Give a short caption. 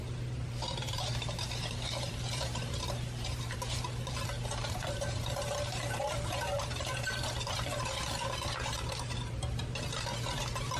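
A stainless wire whisk stirring granulated sugar into beaten eggs in a glass bowl, its wires clicking and scraping rapidly against the glass.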